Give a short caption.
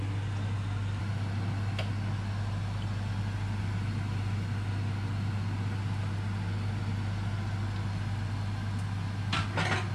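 Steady low electrical hum from a kitchen appliance.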